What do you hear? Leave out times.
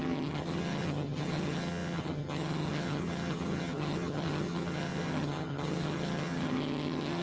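Demolition derby truck's engine, heard from inside the cab, revving up and dropping back over and over as the driver drives the truck back and forth. A few sharp metal knocks come through along the way.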